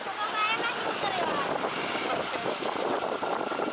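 Steady, loud rushing noise of jet airliner engines heard from beside the runway, with wind on the microphone. A few short chirps sound in the first two seconds.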